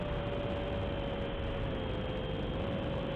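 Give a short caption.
Racing quadcopter's Cobra 2204 2300kv motors and Dalprop 5040 tri-blade props whining in flight over a steady hiss, the whine's pitch slowly falling.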